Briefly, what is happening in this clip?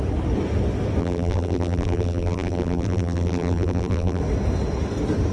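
Metro train running in the station: a steady low rumble.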